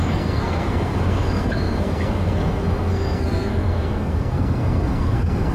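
Steady rumbling rush of an FPV drone in flight, as picked up by its onboard camera: mostly wind noise over the microphone, with a few faint short high whines.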